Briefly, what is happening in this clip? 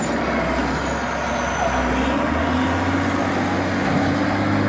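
Caterpillar D6D crawler dozer's six-cylinder diesel running as the dozer travels, its note shifting several times. Over it the steel tracks squeal in high notes that rise and fall.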